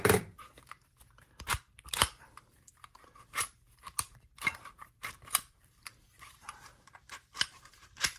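Sharp, irregular clicks and clacks of a Hi-Point Gen 2 .45 ACP pistol being handled as its magazine release is worked and the magazine is pried loose, about a dozen clicks with pauses between, the loudest near the start and about one and a half seconds in.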